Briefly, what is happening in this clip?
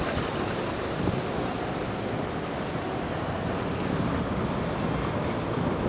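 Steady rumbling outdoor noise of wind on the microphone, surf and street traffic, with no single sound standing out.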